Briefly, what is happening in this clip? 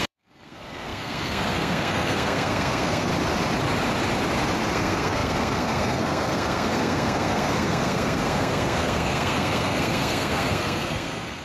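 Steady rushing roar of Niagara River rapids pouring over the brink of the Horseshoe Falls.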